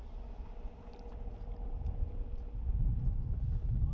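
Wind buffeting the camera microphone: a low, gusty rumble that grows louder in the second half.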